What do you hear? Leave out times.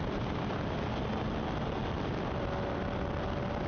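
Formel Easter single-seater racing car at speed. Its engine note climbs slowly in pitch several times and drops back between climbs, under heavy wind noise on the microphone. The sound is very loud and flat throughout.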